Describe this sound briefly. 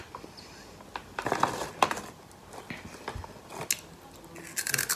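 Plastic snack bag crinkling and crackling as it is torn open and handled.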